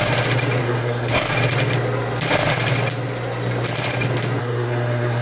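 Industrial sewing machine stitching in four short stop-start bursts over the steady hum of its motor, then only the hum for the last second or so.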